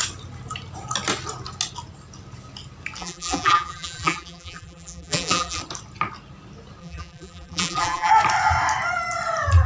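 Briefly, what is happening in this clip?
Eating sounds: scattered clicks, clinks and mouth noises from a meal of curried fish head and rice eaten by hand and spoon.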